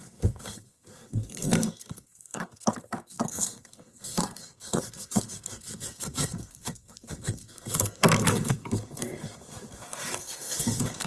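Hands handling and opening a cardboard box: irregular scrapes, taps and rustles of the cardboard, with a louder burst of handling about eight seconds in.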